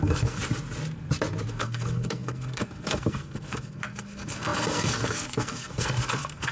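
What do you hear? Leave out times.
Plastic wrapping crinkling and paper sheets rustling as they are handled and unfolded, in dense, irregular rustles and crackles.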